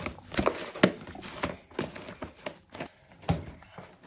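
Hands kneading a lump of wheat dough in a plastic bowl: irregular soft thumps and squelches about once a second as the dough is pushed and folded against the bowl.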